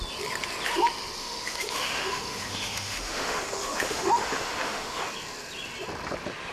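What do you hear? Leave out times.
Jungle bird ambience: birds calling with short chirps and quick upward calls scattered throughout, over a soft hiss.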